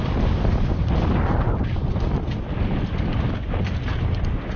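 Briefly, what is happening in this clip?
Wind buffeting an action camera's microphone while cycling at speed: a steady low rumble with gusty surges and pops, mixed with tyre and road noise.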